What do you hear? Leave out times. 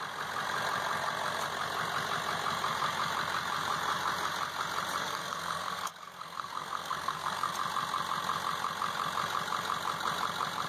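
2000 Ford F-550 truck engine idling steadily with the hood open, a fast even pulse running through it; the level dips briefly a few times.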